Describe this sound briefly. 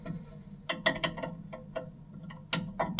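Hand-work noise from fitting a xenon lamp into a cinema projector's lamphouse: scattered small metal clicks and clinks of tools and fittings.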